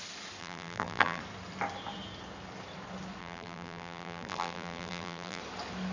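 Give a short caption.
Wooden spoon stirring vegetables and water in a black wok, knocking and scraping against the pan in scattered light knocks over a low steady hum.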